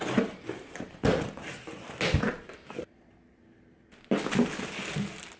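A cardboard box being opened: a knife slitting the packing tape with sharp scraping and tearing, then after a short silence, rustling of plastic-bagged clothes being handled.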